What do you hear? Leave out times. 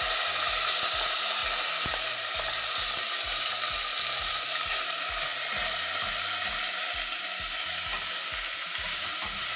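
Pieces of beef sizzling in a little hot oil in a stainless steel pot, stirred with a wooden spoon that scrapes the pan. The sizzle is loudest as the meat goes in and slowly dies down.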